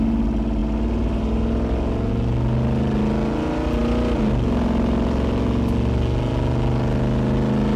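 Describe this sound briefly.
A 1986 Chevy Suburban's 454 big-block V8, running through 3-inch dual exhaust and heard from inside the cab, pulling under acceleration.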